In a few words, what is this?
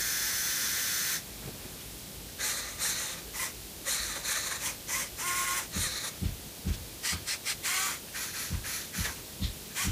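toy motor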